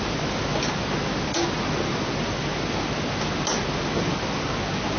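A few small, sharp clicks, irregularly spaced and about two seconds apart, from rubber loom bands being stretched and snapped over the plastic pegs of a loom; otherwise near silence.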